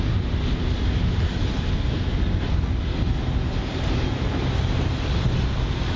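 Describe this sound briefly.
Diesel-hauled freight train rolling over a railway viaduct. The locomotive's engine runs under a heavy, continuous rumble of wheels on the rails.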